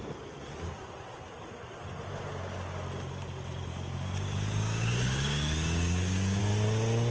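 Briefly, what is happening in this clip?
Suzuki Bandit 1200S oil-cooled inline-four motorcycle engine pulling hard.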